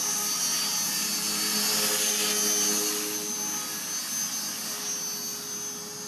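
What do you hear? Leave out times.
Align T-Rex 450 Pro V2 electric RC helicopter in flight: a steady whine of motor and rotor blades.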